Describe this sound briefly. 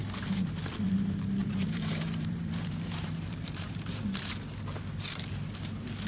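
Dry eucalyptus-type leaf litter crackling and rustling in irregular bursts as a newborn echidna puggle crawls and pushes through it beside its mother.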